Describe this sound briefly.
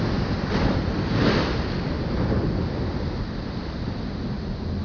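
Ocean surf washing onto the beach, with wind buffeting the microphone.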